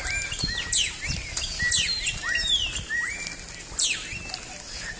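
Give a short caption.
Several birds chirping and calling, with many short chirps that sweep up and down in pitch.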